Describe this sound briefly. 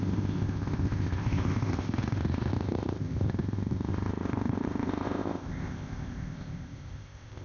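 Royal Enfield single-cylinder motorcycle with a Gold Star-style aftermarket exhaust accelerating away through the gears.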